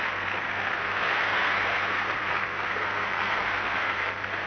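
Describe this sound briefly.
Sustained applause from a large audience, heard as a dense hiss on an old archival film sound recording with a steady low hum underneath.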